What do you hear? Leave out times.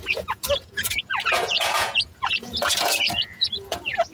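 Grey francolin chicks feeding in a metal basin: irregular pecking and scratching taps in the soil and feed, with short clucking calls now and then.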